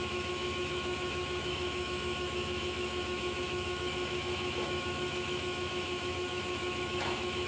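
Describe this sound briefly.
Altendorf sliding panel saw running between cuts, a steady hum with a constant high whine.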